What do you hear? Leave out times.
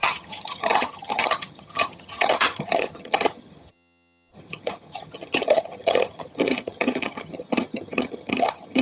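Close-up crunching bites and chewing of dry, crumbly chalk-like chunks: clusters of quick, sharp crunches, cut by a few brief drop-outs to silence.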